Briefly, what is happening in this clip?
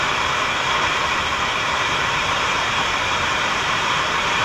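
Steady rush of a small mountain waterfall and stream, an even hiss that holds at one level.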